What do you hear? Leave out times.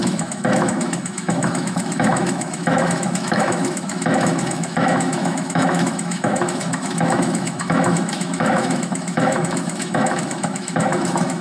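Bicycle wheel spinning in a rig.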